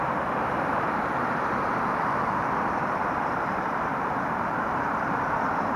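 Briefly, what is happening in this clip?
Steady din of road traffic, swelling and easing slowly, with no distinct events.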